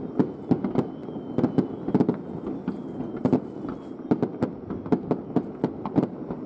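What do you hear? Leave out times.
Fireworks display.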